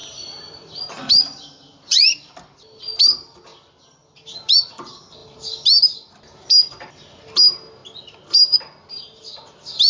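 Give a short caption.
Female canary giving its mating call.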